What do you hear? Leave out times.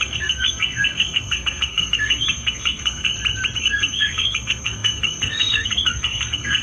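A chorus of common coquí frogs, many calling their two-note "co-quí" over and over in overlapping succession, each call ending in a short rising chirp. A steady high-pitched hum runs beneath them.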